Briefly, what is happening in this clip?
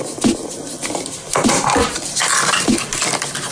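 Hollow plastic toy egg being handled and prised open: a run of sharp plastic clicks and knocks with rustling and scraping in between as its two halves are worked apart.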